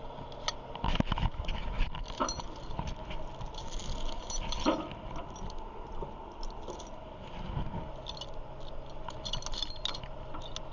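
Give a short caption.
Steel tow chain clinking and rattling as it is pulled and handled.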